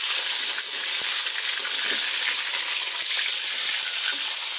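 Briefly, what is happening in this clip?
Whole fish shallow-frying in hot oil in a wok: a steady sizzle. A metal spatula clicks lightly against the wok a few times as the fish is turned over.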